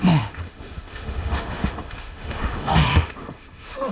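A person breathing hard with two loud grunts of effort, about a third of a second in and about three seconds in, amid low bumps and scuffs of a body and gear against rock while crawling through a tight, rocky cave passage.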